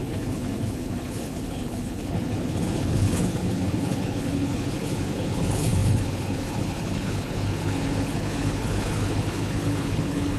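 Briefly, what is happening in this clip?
Steady vehicle engine hum with a low rumble, as heard while riding along.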